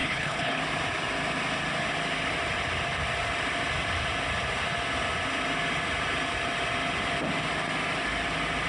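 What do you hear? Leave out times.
Sandvik DT820 drilling jumbo's diesel engine running steadily while its hydraulic booms are moved.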